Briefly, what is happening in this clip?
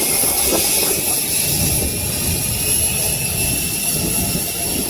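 Twin jet engines of an Airbus A320-family airliner running as it taxis, a loud steady rush with a high whine.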